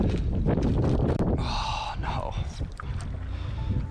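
Wind buffeting the microphone as a heavy, steady low rumble. A brief voice-like cry about halfway through, and a few small clicks.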